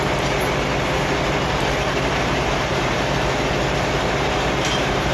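Milk tanker truck running steadily at the collection stop, a continuous low mechanical hum and drone.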